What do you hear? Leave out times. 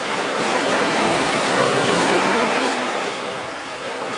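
Ocean surf.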